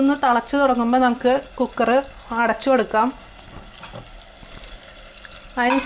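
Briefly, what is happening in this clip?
A woman speaking over the faint sizzle of sardine curry cooking in an open pressure cooker on a gas burner.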